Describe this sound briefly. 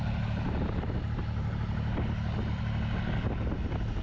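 An engine running steadily at an even speed, a low constant hum.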